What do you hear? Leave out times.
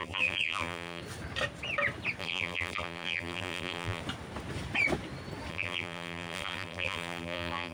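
A flock of broiler chickens calling: quick runs of short, high peeps mixed with clucks.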